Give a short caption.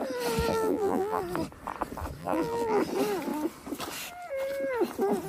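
Young puppies whining, a run of wavering, high-pitched whimpers, one after another.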